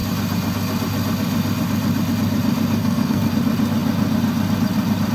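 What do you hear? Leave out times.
Boxford Model A lathe running with a steady motor hum as the parting tool is fed into a stainless steel bar.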